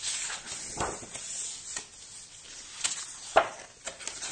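Pages of a book being turned and handled: a few soft rustles and short knocks, the sharpest about three and a half seconds in.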